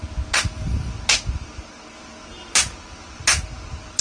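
Hands striking together in an even rhythm: five sharp slaps about three-quarters of a second apart, with one beat missed in the middle. They are counted repetitions of a hand-striking exercise done about forty times.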